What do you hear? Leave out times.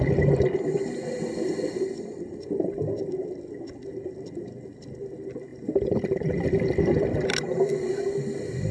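Underwater breathing of a diver through a regulator.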